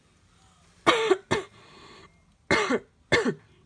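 A person coughing four times, in two pairs: two coughs about a second in, then two more about a second and a half later.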